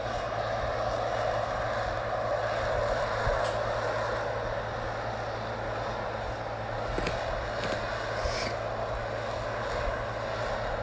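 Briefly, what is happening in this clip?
Lockheed Martin F-35B's Pratt & Whitney F135 jet engine and shaft-driven lift fan running steadily as the jet hovers in short-takeoff/vertical-landing mode; a continuous, even jet noise.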